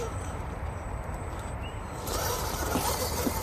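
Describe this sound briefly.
Axial SCX10 RC crawler's electric motor and geared drivetrain whirring as the truck crawls slowly over logs and ramps, with tyres scraping and knocking on wood and tarp.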